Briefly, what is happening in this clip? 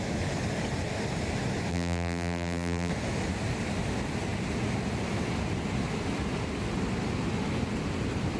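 Loud, steady rushing of a fast, rocky mountain stream.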